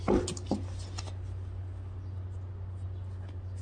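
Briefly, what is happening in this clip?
A stack of paper index cards being handled and flipped.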